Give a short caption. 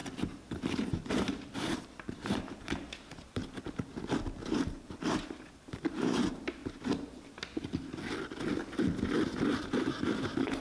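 Boot laces being pulled out through the metal eyelets of a leather work boot.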